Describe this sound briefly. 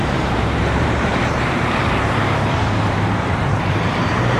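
Road traffic on a busy city street: car and bus engines running past.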